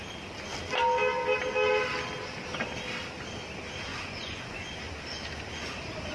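A horn sounding once, about half a second in, for about a second and a half: a steady two-note tone over a constant background hiss.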